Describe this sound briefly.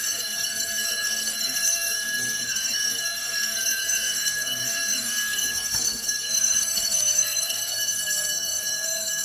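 Building fire alarm bells ringing loudly and continuously, a steady ring with many high overtones, sounding for a fire alarm test. A few dull knocks come through the ringing.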